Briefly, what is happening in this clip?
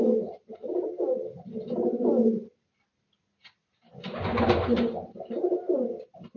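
Domestic pigeon cooing.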